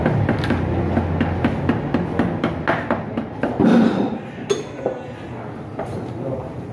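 Metal hand wrench working the bolts of an aluminium motocarro engine crankcase: quick metallic clicks at about four a second, then one louder clank about three and a half seconds in, followed by a few scattered clicks.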